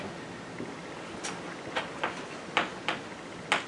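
Chalk tapping and scraping on a blackboard as a word is written: a string of short, sharp clicks, irregular and about a third to half a second apart, starting about one and a half seconds in.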